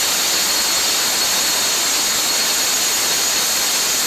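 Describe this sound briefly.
Rotary cut-off saw with a metal-cutting blade cutting through the hinge of a steel door. It runs at full speed: a loud, steady high whine over a hissing grind.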